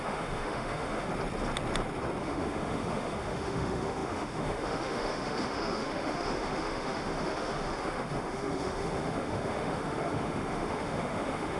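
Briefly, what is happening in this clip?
Steady rush of wind on the microphone mixed with the rolling noise of a Hot Wheels XL pedal go-kart's plastic wheels on asphalt during a fast downhill coast, with a few faint clicks.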